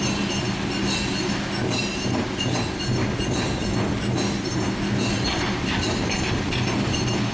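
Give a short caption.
Steady low machinery hum from the ship's engines as it lies moored alongside, a deep drone with a few held low tones under a rumbling noise.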